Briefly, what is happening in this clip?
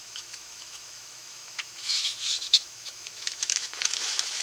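Paper and card rustling and sliding in short, irregular bursts as a handmade paper scrapbook folio is unfolded and its panels and tucked-in cards are handled, with light taps and clicks between.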